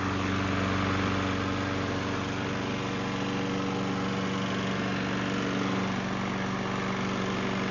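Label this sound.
lawn mower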